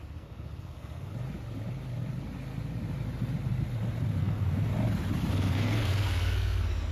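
Dual-sport motorcycle engine pulling as the bike gathers speed, getting louder over several seconds along with a rushing noise, then easing off about six and a half seconds in.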